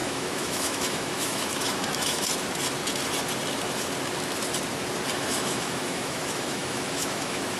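Printed copy paper crinkling and crackling as it is folded by hand into a small origami piece: scattered soft crackles, the sharpest about two and a half seconds in.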